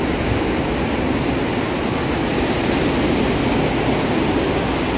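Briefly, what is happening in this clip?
Ocean surf breaking and washing up a sandy beach, a steady unbroken rush.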